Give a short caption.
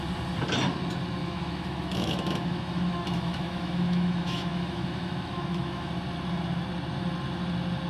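Hitachi crawler excavator's diesel engine running steadily as it digs, with occasional knocks and clanks from the bucket and the moving earth.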